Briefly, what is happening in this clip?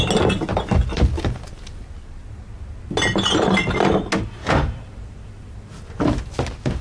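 Glass bottles clinking and knocking together inside a wooden box, in two rattling bursts.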